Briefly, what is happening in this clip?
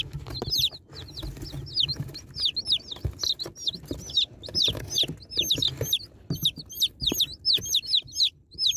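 Baby chicken chicks peeping continuously.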